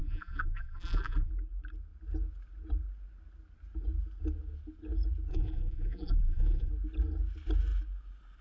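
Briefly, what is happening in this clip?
Choppy lake water slapping and splashing against a camera sitting at the waterline.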